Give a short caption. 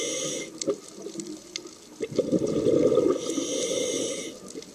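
Scuba diver breathing underwater through a regulator.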